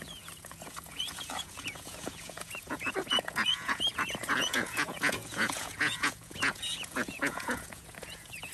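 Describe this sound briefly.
Mixed flock of ducks, ducklings and young chickens feeding from a tray of wet mash: many quick clicks and pecks of bills in the feed, with quacking and other calls throughout.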